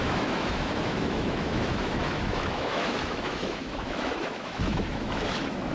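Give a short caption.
Sea waves breaking and washing up a sandy beach, with wind buffeting the microphone.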